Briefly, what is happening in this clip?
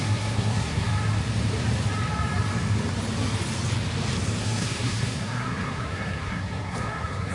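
Busy city street traffic.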